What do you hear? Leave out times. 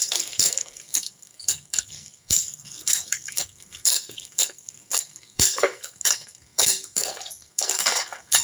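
Machete blade scraping and digging at stony soil, an irregular run of gritty metal scrapes and clinks.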